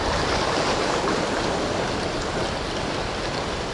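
Ocean surf breaking and washing over rocks, a steady rush of noise, with wind buffeting the microphone.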